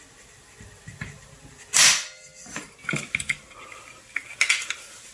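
Beretta A400 shotgun dry-firing as a trigger pull gauge draws the trigger: one sharp snap of the hammer falling about one and a half seconds in, then a few lighter clicks and knocks of handling.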